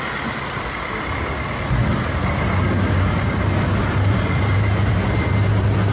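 Radio-controlled model truck running with a low, steady engine hum that comes in louder about two seconds in, over a steady background hiss with a faint high whine.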